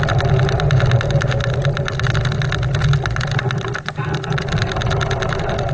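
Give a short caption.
Golf cart's motor running steadily as it pushes a plow blade through snow, with the blade scraping over the pavement.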